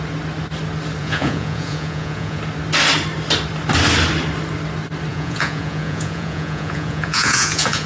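Kitchen clatter from a metal spoon and a stainless saucepan as rice is served out: a few scattered knocks and clicks, the loudest about three and a half seconds in, and a quick run of clatters near the end, over a steady low hum.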